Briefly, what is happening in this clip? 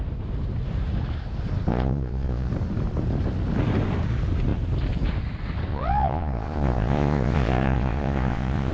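Wind buffeting the microphone of a camera carried by a downhill skier: a loud, steady low rumble. Through it come repeated hissing scrapes of the skis on spring snow as he turns.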